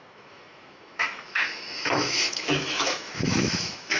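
Cupboard door being handled: two sharp clicks about a second in, then a run of knocks and rustles.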